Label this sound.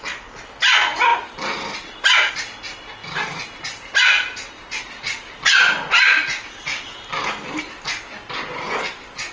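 dog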